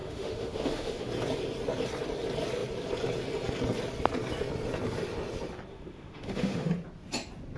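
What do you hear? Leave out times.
Milk squirting by hand from a cow's teats into a steel bucket partly full of frothy milk, in repeated streams.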